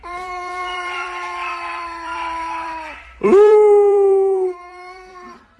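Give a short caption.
Tabby cat yowling in long, drawn-out wails.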